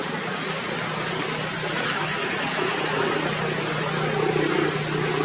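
Steady background noise: an even hiss with a constant high-pitched whine and a low hum running under it, a little fuller in the middle tones near the end. No clear animal calls or knocks stand out.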